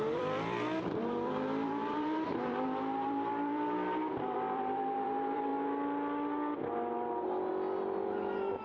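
Lamborghini Huracán's V10 under full-throttle acceleration from a standing start, climbing in pitch through each gear with five quick upshifts, each a sudden drop in pitch. A second car accelerates alongside.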